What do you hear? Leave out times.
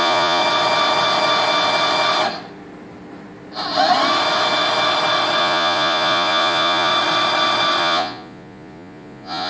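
CNC machine's axis drive whining as it moves the carriage along its ball screw.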